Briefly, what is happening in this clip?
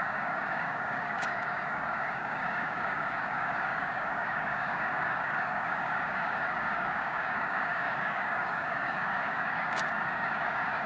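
A vast flock of snow geese calling all at once, a dense, steady din of countless overlapping honks with no single call standing out.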